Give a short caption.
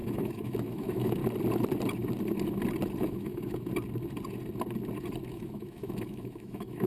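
Wheels rolling over a dirt and gravel trail: a steady low rumble with small rattles and ticks from stones and the chassis.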